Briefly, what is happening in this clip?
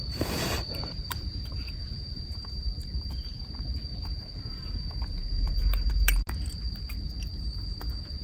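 An insect trilling steadily on one high note.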